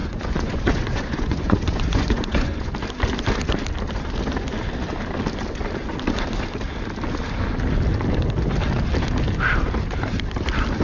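Marin Rift Zone mountain bike riding down a rocky dirt wash: tyres crunching over sand and loose rock, with many quick knocks and rattles from the bike, and wind rumbling on the microphone.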